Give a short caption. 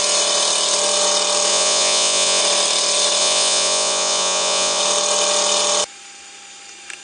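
Light clicks and taps as an abrasive belt is fitted to a belt grinder.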